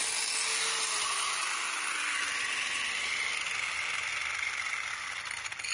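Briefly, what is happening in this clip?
Electric angle grinder running, its disc grinding the edge of a curved sheet-metal patch clamped in a bench vise in several short passes.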